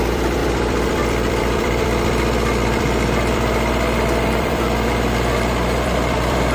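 HMT 5911 tractor's diesel engine running steadily as the tractor pushes soil with its front dozer blade.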